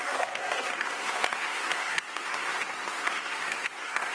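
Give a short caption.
A large crowd applauding in a hall.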